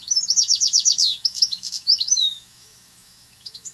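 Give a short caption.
A male European goldfinch singing.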